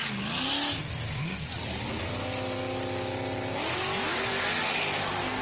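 Car engine revving, its pitch falling and rising several times, holding steady for a second or so in the middle, then climbing again near the end.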